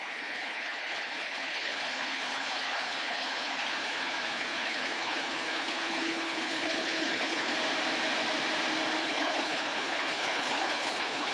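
EU07 electric locomotive and its passenger coaches passing on the track: a steady rolling rush of wheels on rails that grows louder as the coaches come by, with a faint steady hum underneath.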